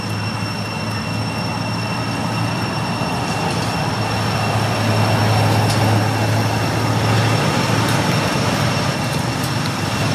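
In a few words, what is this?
vehicle engine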